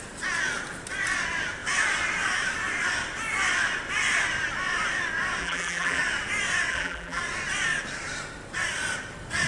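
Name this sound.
crow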